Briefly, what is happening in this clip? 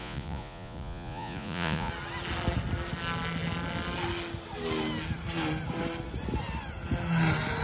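Blade 150S micro RC helicopter flying aerobatics with its main rotor governed at 5000 rpm: a whine from its electric motor and rotors that rises and falls in pitch as it maneuvers.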